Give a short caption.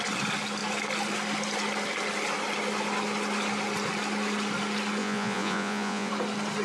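Boat engine running with a steady low hum as a motor cruiser passes close by on the river, over a light hiss of water and wind.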